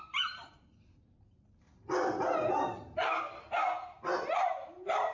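A dog gives a short whine, then after a pause barks in a quick series of about seven loud barks, roughly two a second. Near the end a long steady whine starts.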